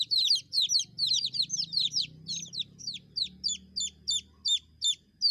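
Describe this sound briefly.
Several young chicks peeping nonstop: rapid, high-pitched cheeps overlapping one another.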